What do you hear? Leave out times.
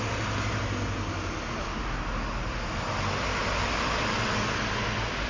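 Street traffic: motor vehicle engines running and passing, over steady road noise that swells and fades as vehicles go by.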